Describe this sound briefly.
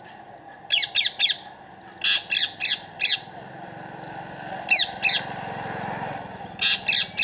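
Rose-ringed parakeets calling.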